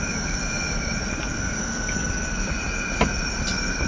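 Night insects chirring in a steady, quiet chorus of several high tones, with one faint click about three seconds in.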